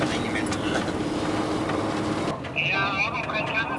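Snowplough truck's engine droning steadily inside the cab, with a steady hum. About two and a half seconds in, the sound cuts off abruptly to a thinner, quieter one with faint, muffled voice-like sounds.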